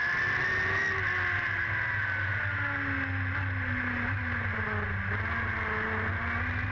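Dirt-track race car's engine running hard under racing load, heard from inside the cockpit. Its pitch sinks through the middle as the revs come down, then climbs again over the last couple of seconds as it accelerates.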